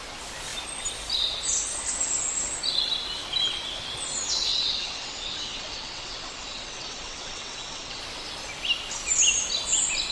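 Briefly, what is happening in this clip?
Electric hand mixer whipping cream in a glass bowl.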